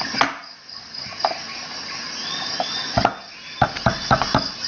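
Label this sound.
tool case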